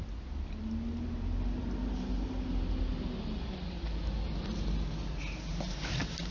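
Low, steady engine rumble of a bus passing close alongside, muffled through the closed windows of a parked car, its tone dropping slightly in pitch about two and a half seconds in. A single knock just after the start.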